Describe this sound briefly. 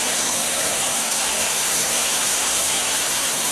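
Homemade band sawmill running and cutting through a spruce log: a steady, even motor-and-blade noise with no pauses.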